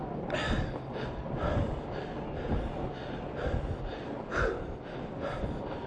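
Heavy, rhythmic panting of a cyclist working hard on a fat-tire bike, about two breaths a second, over a steady low rumble of the wide tyres rolling on a snowy trail.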